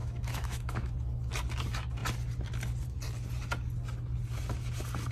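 Paper bills rustling and crinkling as they are handled and slipped into a cash savings challenge, a string of short soft rustles and clicks over a steady low hum.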